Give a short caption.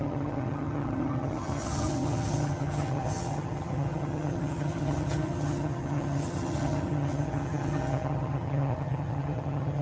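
Ice hockey rink sound.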